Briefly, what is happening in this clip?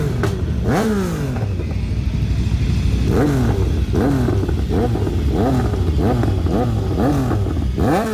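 Several motorcycle engines running as riders pull away.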